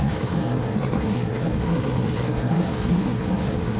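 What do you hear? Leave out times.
Sternwheeler boat's engine and V-belt paddlewheel drive running steadily.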